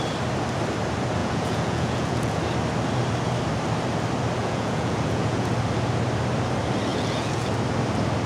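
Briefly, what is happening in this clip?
Steady rushing of water over river shoals, even and unbroken.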